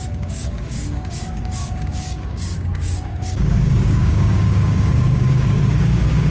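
Hand trigger spray bottle spritzing liquid fertilizer onto plants, quick hissing squirts about two or three a second. About 3.4 s in they stop and a louder low steady rumble takes over for about three seconds.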